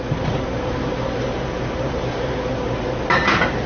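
A steady hiss, then about three and a half seconds in a small stainless steel pot clatters down onto the metal grate of a lit gas stove burner.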